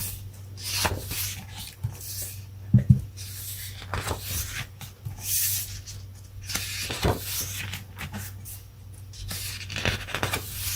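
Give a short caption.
Thick glossy photobook pages being turned and handled by hand: repeated short paper rustles and swishes, faint, over a low steady hum.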